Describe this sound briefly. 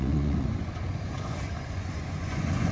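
Vehicle horns blowing long blasts over running truck engines.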